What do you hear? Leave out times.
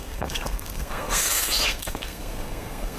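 Close-miked eating of instant stir-fried noodles: moist chewing and mouth clicks throughout.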